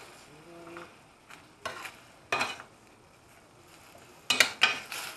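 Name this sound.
stirring spoon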